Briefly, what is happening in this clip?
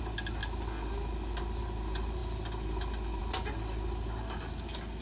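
JCB 3DX backhoe loader's diesel engine running steadily as its backhoe arm digs and dumps soil.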